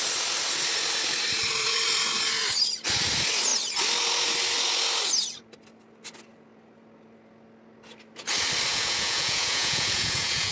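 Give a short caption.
Cordless drill spinning a wire cup brush against a copper sheet, scrubbing the surface clean for brazing or welding.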